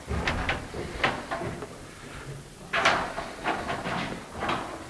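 Footsteps on bare wooden floorboards, with irregular knocks and thuds and a louder scuffing patch about three seconds in.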